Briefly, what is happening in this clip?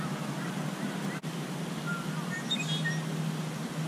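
Waterfowl calling.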